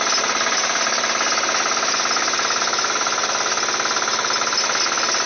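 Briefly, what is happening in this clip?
Walk-behind rotary tiller's small engine running steadily under load as the rotary tines churn through weedy soil.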